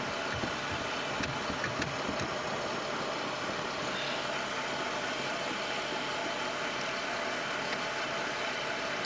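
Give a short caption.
LAV III armoured vehicle's diesel engine running steadily, heard from inside the vehicle, with scattered sharp cracks over it.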